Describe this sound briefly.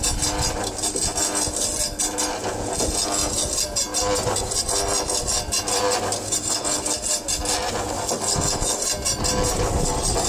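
Hobart gravity-feed slicer running: a steady motor hum from the spinning circular blade as blocks of cheese are fed across it.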